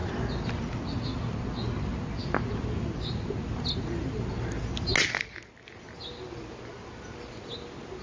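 A single sharp pop about five seconds in from a small handheld novelty firework cylinder.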